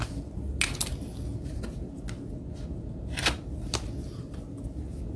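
A few faint, scattered taps and brief scrapes of nail-stamping tools being handled on a table. The longest scrape comes about halfway through.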